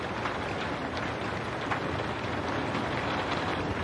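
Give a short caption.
Steady rain on window glass: an even hiss of rainfall with scattered sharper drop ticks.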